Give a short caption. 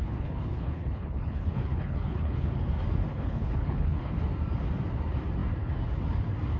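Double-stack intermodal freight cars rolling slowly across a steel deck bridge, making a steady low rumble of wheels on rail.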